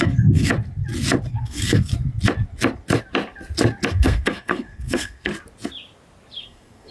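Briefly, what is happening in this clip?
Kitchen knife chopping onion on a wooden cutting board.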